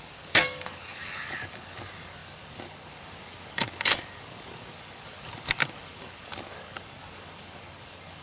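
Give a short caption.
Sharp, short shots from a .177 pre-charged air rifle (Logun Gemini).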